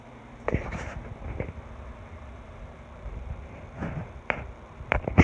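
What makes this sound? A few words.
handling noise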